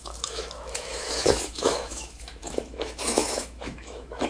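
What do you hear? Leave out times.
Close-miked chewing of skewered sausage and rice cake (sotteok): wet, sticky mouth sounds with rapid clicks, from two people eating at once.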